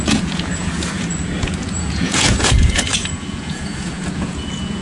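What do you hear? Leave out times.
Large cardboard box being shifted on concrete and cut open with a knife: a handful of short, sharp scrapes and rustles of cardboard.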